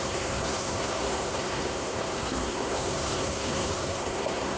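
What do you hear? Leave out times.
Chopped onions and aromatics sizzling steadily in hot oil in a pan, a constant frying hiss as the salted onions soften.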